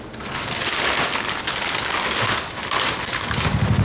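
A backpack being packed: bags and stuff sacks rustling and crinkling in irregular bursts. Near the end a low, fast-pulsing rumble comes in.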